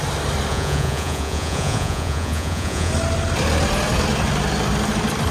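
SUV engine running at low revs as the vehicle crawls past close by on a rough dirt track.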